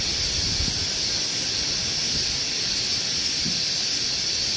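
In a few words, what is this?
hiss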